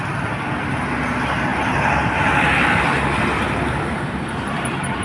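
Road traffic going by. A passing vehicle grows louder to a peak about halfway through, then fades.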